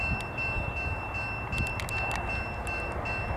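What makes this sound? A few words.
crossing bell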